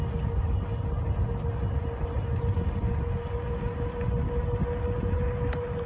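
Wind buffeting the microphone of a moving e-bike, over which the bike's electric motor whines at one steady pitch.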